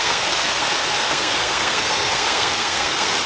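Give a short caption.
Small forest waterfall cascading over rocks: a steady rushing and splashing of water.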